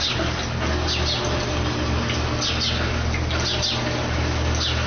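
Short, high-pitched animal chirps, often in quick pairs, about once a second, over a steady low hum.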